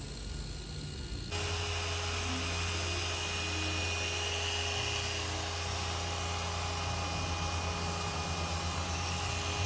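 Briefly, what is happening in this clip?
Electric polishing machine running steadily with a wool pad buffing compound into a helmet's painted shell during paint correction: a steady motor hum with a constant whine, over the rub of the pad.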